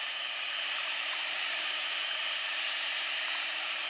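Electric hand mixer running steadily at speed with a high motor whine, its beaters whisking a thin mango-and-cream custard mixture in a glass bowl.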